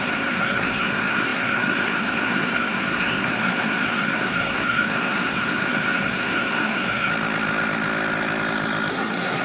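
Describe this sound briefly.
Two-stroke Stihl chainsaw held at high revs, ripping lengthwise through a log to mill lumber, with a loud, steady engine note that holds its pitch throughout.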